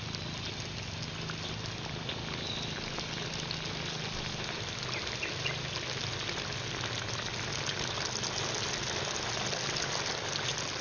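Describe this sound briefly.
Spring rolls deep-frying in hot oil in a wok.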